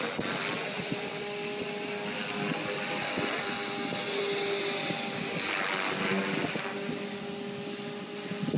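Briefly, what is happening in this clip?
Align T-Rex 500 Pro electric RC helicopter flying: a steady high whine from its brushless motor and gears runs under the hum of the spinning rotor blades. A few louder blade swooshes come and go as it manoeuvres.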